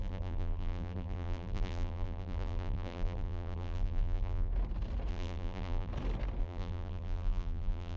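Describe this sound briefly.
Heavy rain pelting a car's windshield and roof in a thunderstorm core, a dense steady patter full of sharp individual drop strikes, over a steady low rumble.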